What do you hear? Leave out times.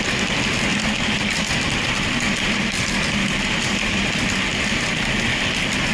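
N-scale model train, a Minitrix BB 22000 electric locomotive hauling grain hopper wagons, running along the track.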